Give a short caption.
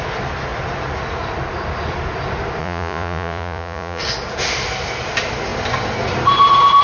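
Station platform sounds: a steady train rumble.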